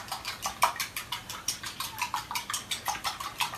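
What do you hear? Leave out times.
Egg and milk being beaten in a bowl: a rapid, regular clicking of the utensil against the bowl.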